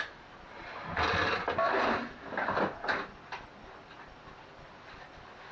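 Handling noise at an air fryer's pulled-out basket: a sharp click, then a second or so of scraping and knocking, as when cooked burgers are lifted out, followed by a few lighter clicks before it goes quiet.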